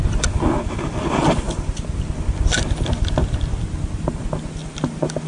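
Wind rumbling on the microphone, with scattered light clicks and taps from handling a spinning rod and reel on a plastic kayak; the sharpest click comes about two and a half seconds in, and the wind rumble eases near the end.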